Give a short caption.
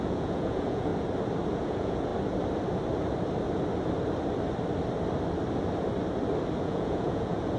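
Shallow creek water rushing steadily over a rocky riffle, an even hiss with no breaks.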